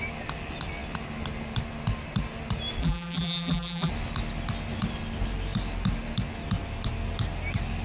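Rubber mallet tapping a metal tent peg into turf: a steady run of short, dull knocks, about three a second, getting louder in the second half.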